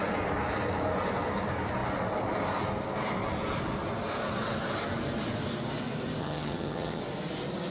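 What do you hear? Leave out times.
Jet engine of an F-35B Lightning II.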